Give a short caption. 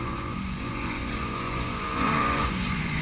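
Honda CRF250R four-stroke single-cylinder motocross engine, recorded close up from a camera on the bike. It revs up and drops back again and again as the throttle is opened and closed while riding the track.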